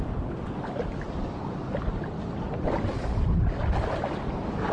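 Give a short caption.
Wind buffeting the microphone over sloshing shallow seawater.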